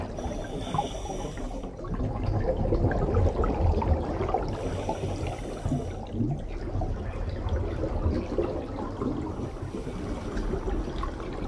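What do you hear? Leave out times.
Scuba diver breathing through a regulator underwater.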